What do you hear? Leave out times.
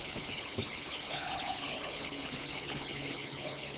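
Steady, dense high-pitched shrilling of cicadas in riverside trees, with faint scattered bird chirps.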